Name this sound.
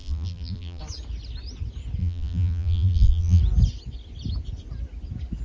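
wind, birds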